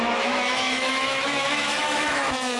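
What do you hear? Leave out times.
Car engine accelerating hard.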